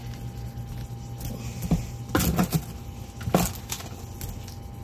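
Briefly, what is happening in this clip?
Wooden spoon stirring caramel-coated popcorn in an enamel roasting pan: irregular scraping, crunchy rustling and light knocks at no steady rhythm.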